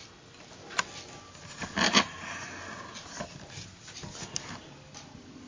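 Light handling noises: scattered clicks, taps and short rustles, with one brief louder rustle about one and a half seconds in.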